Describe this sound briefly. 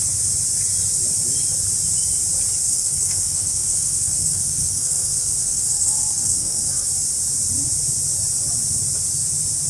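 A steady, high-pitched chorus of insects shrilling without a break, with a low steady rumble beneath.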